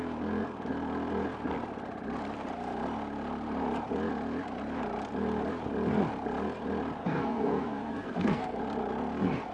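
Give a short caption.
Dirt bike engine running, its revs rising and falling over and over as the bike is ridden up a rough, rocky trail.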